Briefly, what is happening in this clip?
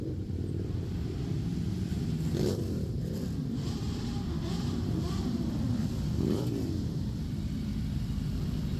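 A mass procession of motorcycles riding past at low speed, many engines running together in a continuous drone. Individual bikes rev up in turn several times as they pass.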